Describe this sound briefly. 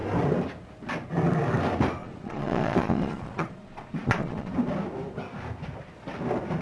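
Heavy corroded metal engine wreckage being shifted and handled: irregular scrapes and clunks, with a few sharp knocks.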